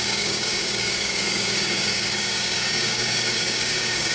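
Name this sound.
wood lathe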